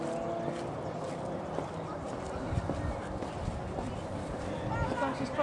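Open-air ambience with distant voices, and faint hoofbeats of a horse cantering on a sand arena. A voice starts speaking near the end.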